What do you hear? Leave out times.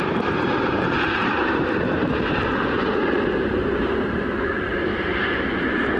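Airbus A320-family twin-jet airliner's turbofan engines at takeoff thrust through the takeoff roll and climb-out. It is loud and steady.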